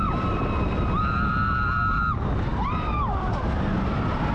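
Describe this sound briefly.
Vekoma roller coaster train running at speed, its wheels on the track and the rushing air making a loud, steady noise. Over it, riders scream and whoop in long, wavering cries, again and again.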